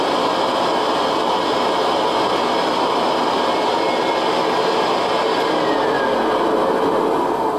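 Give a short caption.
Hoover Convertible 1060 upright vacuum cleaner running steadily on high, drawing air through its hose and wand during a suction test.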